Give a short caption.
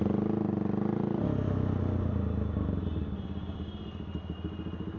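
Bajaj 200cc single-cylinder motorcycle engine running through a loud aftermarket full-system exhaust, pulling away under throttle.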